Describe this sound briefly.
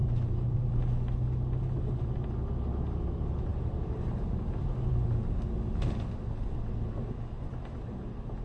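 A double-decker bus's engine and running gear heard from inside the bus.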